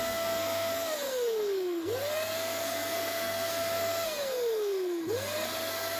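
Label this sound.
vacuum cleaner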